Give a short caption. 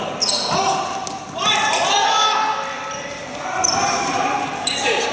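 Basketball bouncing on a sports-hall court floor, with players' voices calling out over it, all ringing in a reverberant hall.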